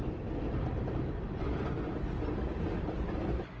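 Freight train of tank cars passing close by: a steady, loud rumble of wheels on rail that cuts off abruptly near the end.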